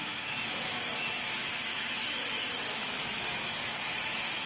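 A BJG1390 100 W laser cutting machine running, giving a steady, even hiss and hum with no change in level.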